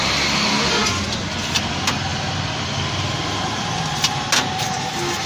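Steady street traffic noise with a few light clicks, and one sharp metallic clink with a short ring about four and a half seconds in, as a metal spoon strikes an open tin can.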